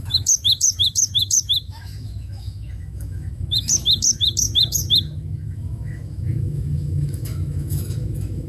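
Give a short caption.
Cinereous tit (gelatik batu) singing.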